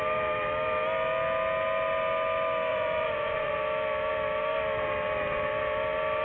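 FPV quadcopter's electric motors and propellers whining at a steady pitch, heard close up from the camera mounted on the drone, with a slight step up in pitch about a second in.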